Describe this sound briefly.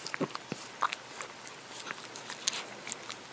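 Hairless Munchkin cat licking a pane of glass, its tongue making quick, irregular wet clicks and smacks on the glass.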